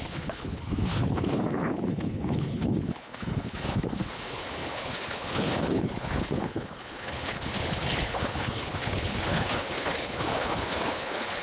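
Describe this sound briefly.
Wind buffeting the microphone of a camera carried by a moving skier.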